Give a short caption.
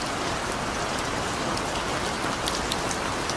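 A steady, even hiss with small scattered ticks and crackles throughout, with no pauses or build-ups.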